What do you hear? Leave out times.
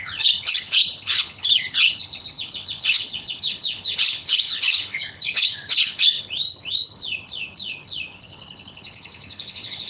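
Javan myna singing: long runs of loud, rapidly repeated notes and fast chattering trills, broken by brief pauses.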